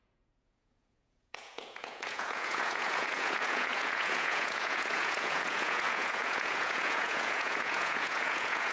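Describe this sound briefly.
Audience applauding.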